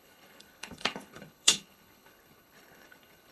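Small clicks and rattles from the computer power supply's wires and connector being handled, then one sharp click just before one and a half seconds in.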